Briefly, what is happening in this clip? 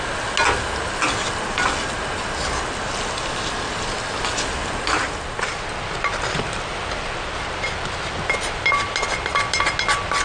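A wooden spatula stirring and scraping scrambled eggs in a frying pan, with scattered clicks and scrapes over a faint sizzle.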